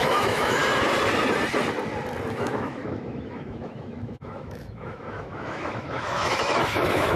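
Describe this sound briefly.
Arrma Big Rock RC monster truck running hard on cracked asphalt: its electric motor and drivetrain whine over tyre noise.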